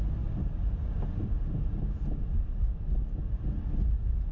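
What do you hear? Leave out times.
Cabin noise of a 2007 Dodge Charger driving on a highway: a steady low rumble of engine, tyres and road, with the engine note drifting up and down in pitch a few times.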